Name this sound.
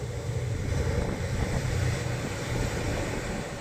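sea waves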